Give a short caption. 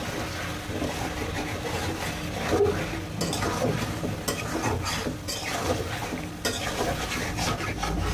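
Bone-in chicken pieces sizzling in hot oil in a metal kadai while a metal spatula stirs them, with frequent scrapes and clinks against the pan.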